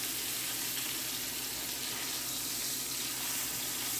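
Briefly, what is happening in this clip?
Strip steaks sizzling steadily in hot oil in a skillet.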